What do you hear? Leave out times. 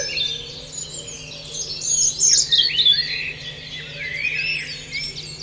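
Several birds singing and chirping at once, quick high calls overlapping throughout. A lower call comes in quick repeated runs now and then.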